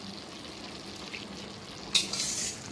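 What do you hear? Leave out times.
Thick milk-and-butter pasta sauce simmering in a nonstick pan with a steady sizzle, while a metal slotted spoon clinks and scrapes against a steel pot several times as boiled macaroni is scooped into the pan.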